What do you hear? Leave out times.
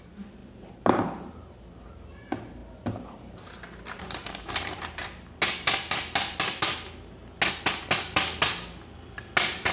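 Thin clear plastic phone sleeve being handled and folded: a few separate soft taps.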